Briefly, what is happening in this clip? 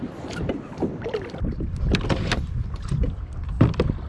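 Water washing against a fishing kayak's hull.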